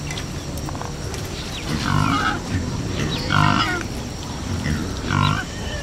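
An animal calling in four or five short, pitched bursts about a second and a half apart, starting about one and a half seconds in.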